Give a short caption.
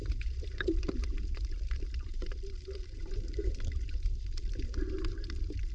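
Water moving and gurgling over a steady low rumble.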